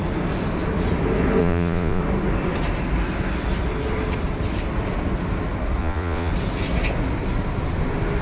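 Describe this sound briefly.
Small fire of burning paper crackling now and then, over a steady low outdoor rumble.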